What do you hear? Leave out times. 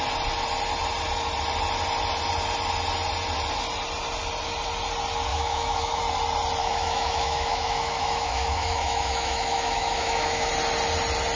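Handheld electric hair dryer running steadily: an even rush of blown air with a steady hum running through it.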